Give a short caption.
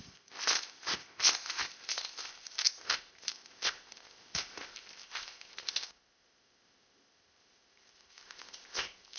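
Hands squishing, stretching and pressing fluffy slime mixed with clay and glitter: wet crackling and popping that comes in four spells, with short quiet pauses between them.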